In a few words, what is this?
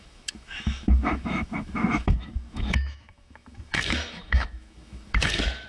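rifle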